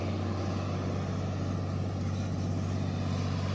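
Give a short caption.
YTO 1304 tractor's diesel engine running steadily under load while pulling a disc harrow through dry soil, a constant low drone.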